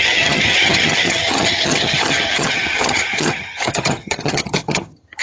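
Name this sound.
clicks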